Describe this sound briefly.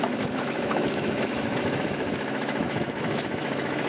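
Small outboard motor of a boat running steadily at low speed while towing a dinghy, with a fast, even chatter.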